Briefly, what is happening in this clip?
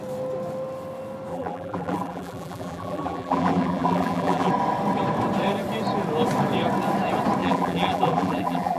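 JR Kyushu 305 series electric train heard from on board.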